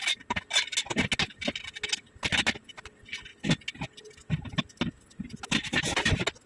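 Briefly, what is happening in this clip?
Black steel bed frame being assembled by hand: scattered clicks and knocks of metal parts and bolts, with scratchy scraping between them.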